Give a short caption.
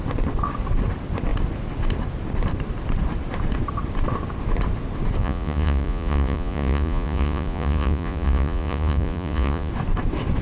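Footsteps crunching on grit and debris at a steady walking pace, with sharp little crackles and clicks underfoot.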